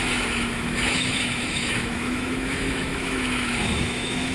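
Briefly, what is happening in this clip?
Jet ski engine running at a steady cruising speed, its hum holding one pitch with small dips, under a constant rush of water and wind.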